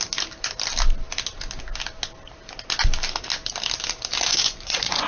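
Foil wrapper of an Upper Deck Allure hockey card pack being picked at and torn open by hand: faint crinkling with small scattered clicks, and a longer crinkle near the end. The wrapper is tightly sealed and slow to open.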